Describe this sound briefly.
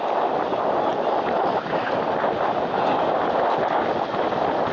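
Wind rushing over the microphone and road noise while riding a bicycle, with scattered faint clicks.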